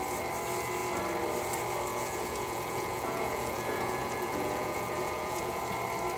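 KitchenAid stand mixer running steadily with its paddle attachment, mixing crumbly seasoned goat's-milk cheese in the steel bowl: an even motor whine of several steady tones.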